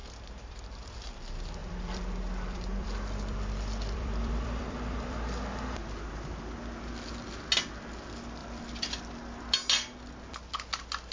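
A motor vehicle's engine rumbling close by, louder from about one and a half seconds in, its note rising slowly and then holding steady. In the last few seconds comes a run of sharp clinks of metal cooking utensils.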